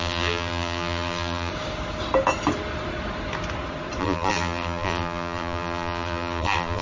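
A kitchen knife cutting corn kernels off the cob and scraping them on a wooden cutting board, with the odd clink against a stainless steel bowl. The knocks and clinks come in small clusters, and the two sharpest fall near the end.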